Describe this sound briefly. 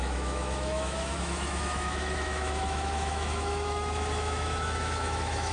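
Propane-fuelled Royal T300C forklift's engine running as the forklift drives.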